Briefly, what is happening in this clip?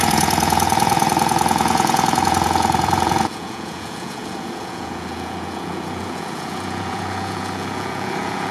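BMW R80 GS motorcycle with a sidecar attached, its air-cooled boxer-twin engine running at low speed as it rides slowly around.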